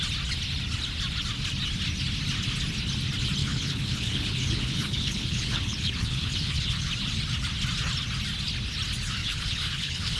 großbeeren, heinersdorf: mauerweg - borderline: berlin wall trail
elder tree attracting various birds (more and more and more)
borderline: october 1, 2011